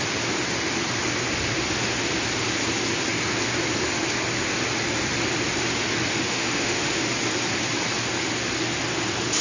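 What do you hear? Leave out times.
Heavy rain pouring down in a steady, even hiss.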